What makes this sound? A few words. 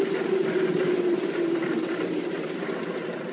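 exercise wheel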